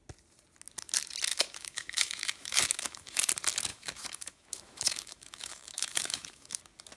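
Foil trading-card booster pack wrapper crinkling and tearing as it is opened by hand: a dense run of sharp crackles starting about half a second in and dying away near the end.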